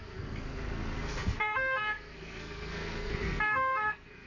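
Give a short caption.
Steady motor vehicle and road noise.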